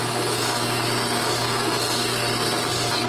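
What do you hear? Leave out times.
Tormek T-8 wet grinder running with a steady motor hum while a Hock O-1 steel plane blade is ground on its turning water-cooled stone under light finger pressure.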